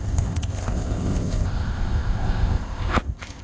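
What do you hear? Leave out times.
Vehicle engines running while heavy tyres roll slowly over plastic objects, crushing them, with sharp plastic cracks and crunches.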